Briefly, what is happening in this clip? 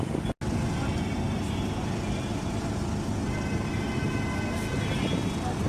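An engine running steadily with a low hum, under crowd voices and short horn toots from road traffic.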